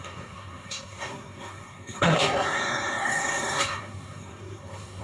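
A sharp knock, then a high, steady squeak held for about a second and a half that stops abruptly.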